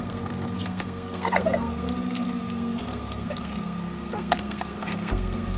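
Plastic packaging being handled and unwrapped: crinkling, scattered sharp clicks and a few short squeaks of plastic rubbing, over a steady high hum.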